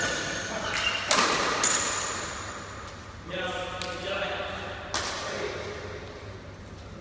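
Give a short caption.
Badminton doubles rally.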